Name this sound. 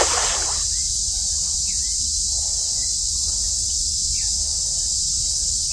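cast net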